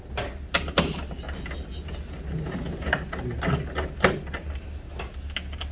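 Scattered clicks and taps of hand tools and screws against the ice maker's metal and plastic panels during disassembly, irregular, over a low steady hum.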